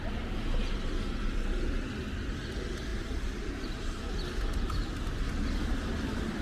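Outdoor street ambience: a steady hum of traffic with a few faint bird chirps.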